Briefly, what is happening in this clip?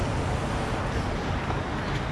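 Steady city street traffic noise: a low, even rumble of cars on a busy road.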